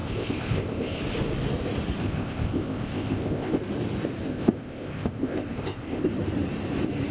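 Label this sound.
steam train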